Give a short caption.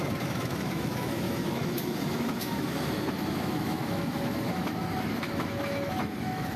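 KAI diesel-electric locomotive running light at low speed as it passes close by, its engine noise loudest mid-way, with a few sharp clicks. Throughout, a level crossing warning bell rings in a steady two-tone alternation.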